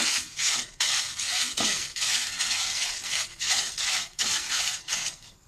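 Spatula stirring dry whole spices and dried red chillies around a non-stick kadai: a quick run of dry, rattling scrapes, about three a second, trailing off near the end. The spices are being dry-roasted on a low flame to be ground into masala.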